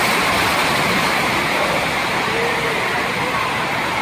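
A heavy cascade of water pouring down from a water park play structure and splashing into shallow pool water, drenching a person standing beneath it. The rush is strongest at the start and eases a little as the downpour thins.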